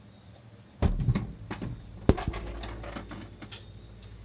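Clicks, rustling and knocks of things being handled and set down on a desk, with one sharp knock a little after two seconds in.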